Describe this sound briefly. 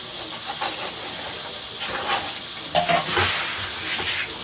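Chicken frying in hot oil in a pan, a steady sizzle.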